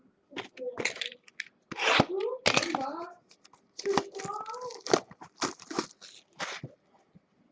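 Cardboard trading-card box being torn open by hand: a run of short, sharp ripping and crinkling sounds, with a few wavering squeal-like tones mixed in between about one and a half and four and a half seconds in.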